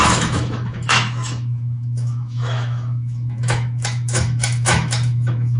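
Ceiling fan motor humming steadily. A hard knock at the start and another about a second in, then a quick run of sharp clicks and knocks near the end.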